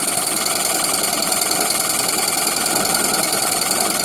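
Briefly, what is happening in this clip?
Gas-fired 3/4-inch-scale Maxitrak Allchin model steam traction engine running steadily on its stand with the gas burner lit.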